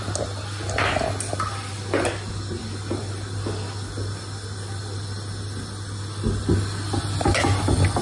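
Silicone spatula stirring and scraping eggs frying in a non-stick frying pan: a scattering of soft scrapes and knocks, busiest in the last few seconds, over a steady low hum.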